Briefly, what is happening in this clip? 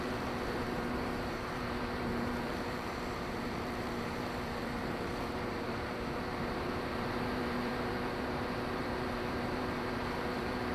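Brushless 3542 electric motor and pusher propeller of a Zeta Phantom FX-61 flying wing running steadily at partial throttle (under 40%), picked up by a camera mounted on the airframe without a damper. The whine holds a constant pitch over a steady hiss of air and propeller noise.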